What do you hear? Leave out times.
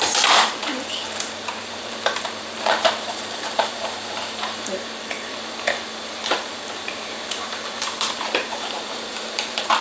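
A small cardboard toy box and its clear plastic wrap being opened by hand.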